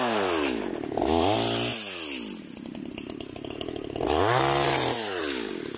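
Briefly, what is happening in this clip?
Two-stroke petrol chainsaw cutting through a dry fallen log, the engine revving up and dropping back again and again as the chain bites into the wood and eases off.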